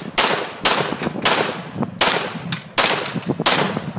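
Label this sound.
pistol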